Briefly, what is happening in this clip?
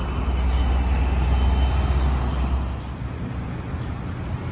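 City street traffic: cars and other motor vehicles running past, with a steady low engine rumble.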